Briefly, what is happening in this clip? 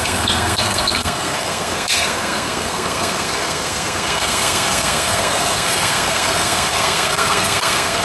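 Stir-frying in a wok.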